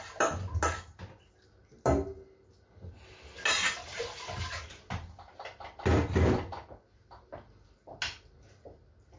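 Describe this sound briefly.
A spoon scraping and knocking against a dish as meat filling is spooned out and spread over a layer of mashed potato: a run of short clinks and scrapes.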